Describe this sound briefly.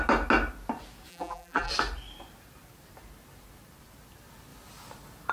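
Wooden spatula knocking against the side of an enamelled pot of cooked rice: a quick run of three sharp knocks.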